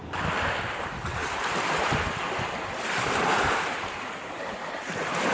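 Sea waves washing in, a rushing noise that starts about half a second in and swells and falls back in slow surges every couple of seconds.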